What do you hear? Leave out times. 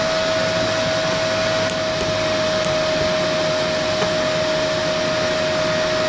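Cooling fan on a Peltier module's heatsink running steadily, a whirr of moving air with a steady mid-pitched hum on top.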